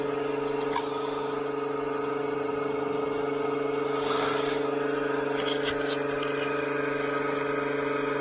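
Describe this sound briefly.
A steady low-pitched electrical or mechanical hum with overtones, growing slightly louder.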